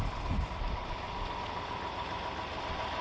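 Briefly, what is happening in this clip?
Heavy military vehicle engines running.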